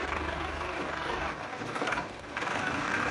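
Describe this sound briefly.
Tractor engine running steadily.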